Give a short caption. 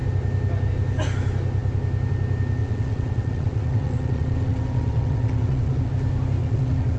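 Alexander Dennis Enviro400MMC double-decker bus heard from inside the passenger saloon while on the move.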